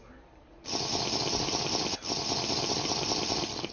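Liquor gurgling out of a large glass bottle as it is tipped up and chugged. It runs as a steady, rushing gurgle from about a second in, with one brief break about two seconds in.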